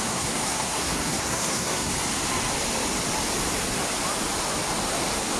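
Waterfall pouring into a pool: a steady, even rush of falling water with no break or change.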